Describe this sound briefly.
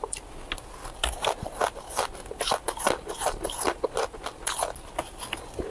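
Close-miked crunching and chewing of shaved ice: a rapid run of crisp, crackling bites, mouthful after mouthful, with brief lulls between them.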